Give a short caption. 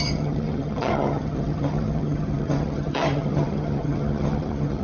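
A metal spoon and utensils clink against a nonstick frying pan and dishes a few times.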